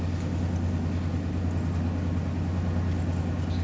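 Steady low room hum with a faint hiss above it, unchanging throughout.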